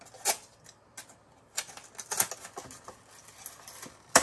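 Small cardboard box being handled and opened on a desk: scattered light clicks and rustles of cardboard and paper, with one sharp knock about four seconds in.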